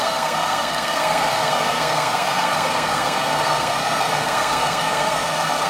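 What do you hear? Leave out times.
Mini metal lathe running while a turning tool cuts an ebonite rod down in diameter.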